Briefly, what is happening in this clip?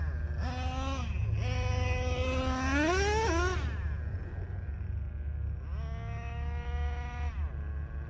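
A Traxxas Revo 3.3 nitro RC truck's small glow-fuel engine revs in quick rising and falling bursts as it is driven.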